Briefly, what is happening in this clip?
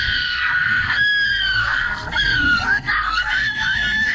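Two young women screaming on a Slingshot reverse-bungee ride: a run of long, high-pitched screams, one after another with short breaks for breath.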